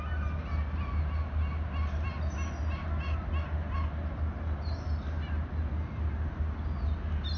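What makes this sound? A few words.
bird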